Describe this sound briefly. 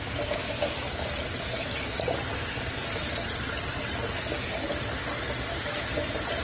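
Water running steadily from a bathroom sink tap into the basin.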